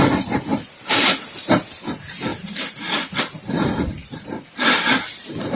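Marker pen squeaking and scratching on a whiteboard as someone writes, in a run of short, irregular strokes.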